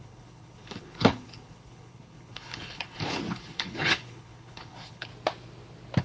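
Plastic laptop case handled and turned over on a wooden desk: a sharp knock about a second in, then a stretch of rubbing and sliding, and a few small clicks and taps.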